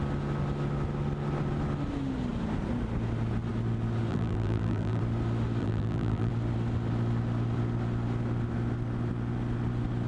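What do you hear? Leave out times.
Sinnis Outlaw 125cc motorcycle engine running at road speed, heard from the rider's seat.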